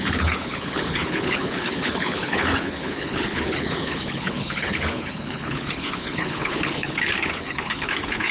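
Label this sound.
engine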